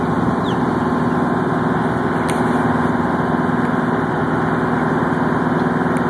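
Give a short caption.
A boat's engine running steadily at an even pitch, a constant hum.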